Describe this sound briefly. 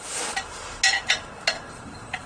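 Small metal engine parts clinking and knocking against the aluminium crankcase of a Yamaha XS650 as the oil pump and tacho drive are handled and fitted.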